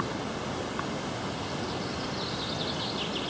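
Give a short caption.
Steady outdoor background hiss beside a reedy stream.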